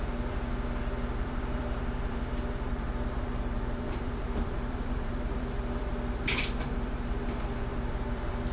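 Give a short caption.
Steady hum of a diesel railcar's engine, heard from inside the car.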